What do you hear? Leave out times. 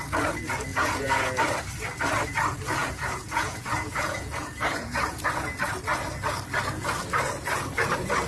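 Jersey cow being milked by hand.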